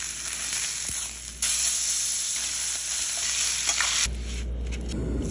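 Steak searing in a hot skillet, a steady loud sizzle that steps up louder about one and a half seconds in, then drops away about four seconds in, leaving a low hum.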